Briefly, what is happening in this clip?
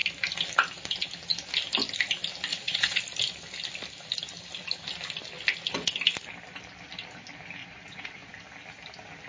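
Batter-coated raw banana slices (bajji) deep-frying in hot oil.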